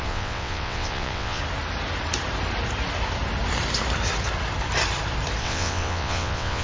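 Steady outdoor background noise: a heavy low rumble under an even hiss, with a few faint clicks.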